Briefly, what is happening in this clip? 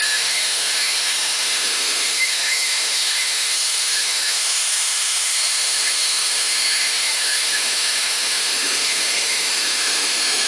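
A few sharp taps on steel.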